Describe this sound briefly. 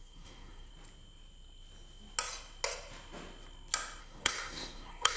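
Spoon clinking and scraping against a plate while eating.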